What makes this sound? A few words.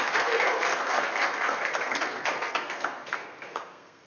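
applause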